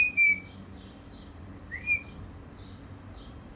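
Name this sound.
whistling and bird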